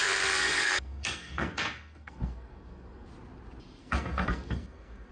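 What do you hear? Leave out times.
Metalworking sounds in short cuts. Scattered hammer and tool knocks on hot steel come first.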